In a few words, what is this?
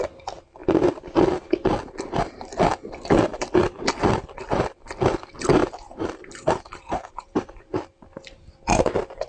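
ice chewing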